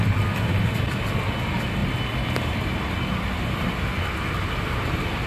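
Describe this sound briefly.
Model train running around the layout track.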